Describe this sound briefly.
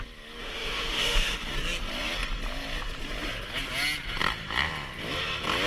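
Dirt bike engine being ridden hard, its pitch rising and falling over and over as the throttle opens and closes.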